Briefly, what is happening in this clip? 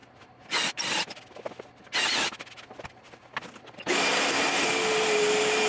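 Knocks and clatter of tools and a vacuum hose being handled on a wooden board.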